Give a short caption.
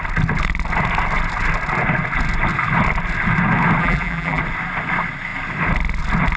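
Water rushing and splashing against the nose of a stand-up paddleboard, with wind buffeting the board-mounted camera's microphone.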